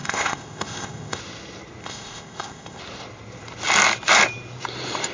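A gloved hand working a freshly tensioned chainsaw chain on its bar: quiet handling with a few soft ticks, then two short rasping scrapes about three and a half seconds in as the glove drags along the chain.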